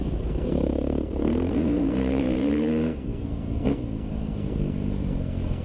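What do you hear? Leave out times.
Dirt bike engine heard close up, its pitch climbing and dropping over and over as the rider accelerates, shifts and backs off along a dirt track, with scattered knocks and clatter from bumps.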